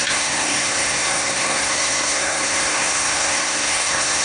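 A wet-and-dry vacuum cleaner running steadily as its hose nozzle is pushed over a tiled floor, with one brief click about a third of a second in.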